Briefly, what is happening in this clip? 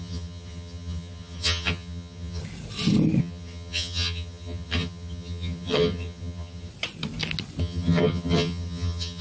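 Irregular clicks, taps and light knocks of a dot matrix printer's metal frame and plastic carriage parts being handled by hand.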